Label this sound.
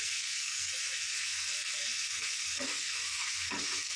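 frying pan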